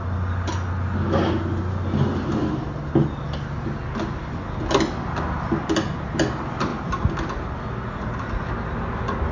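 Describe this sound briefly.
A flat-tip screwdriver working at the plastic housing of a bug zapper: irregular small clicks, taps and scrapes.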